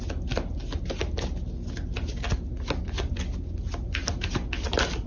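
A tarot deck being shuffled by hand: a quick, uneven run of soft card clicks and flicks, with one sharper snap of the cards about five seconds in.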